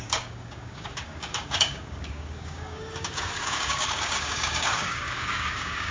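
Battery-powered Magic Tracks toy car running along its flexible plastic track, its small electric motor whirring steadily from about halfway in. Before that, light clicks and taps as the car is handled and set on the track.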